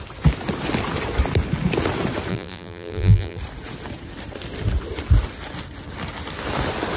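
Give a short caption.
Dry leaves, twigs and moss rustling and crackling as a gloved hand picks chanterelle mushrooms from the forest floor.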